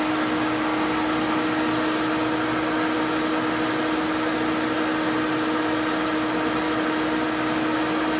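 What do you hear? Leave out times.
Drill press running at a steady speed with a plug cutter spinning in its chuck: an even motor hum that holds one pitch.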